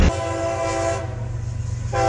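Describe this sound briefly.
Freight train passing with a steady rumble of cars on the rails.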